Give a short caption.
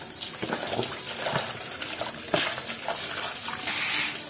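A hand rummaging through a metal basin full of wet fish and shrimp: irregular wet slaps and rustles with scattered clicks as the catch is shifted about.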